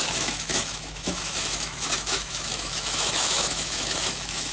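Tissue paper rustling and crinkling in a run of small crackles as hands pull it open and rummage through it.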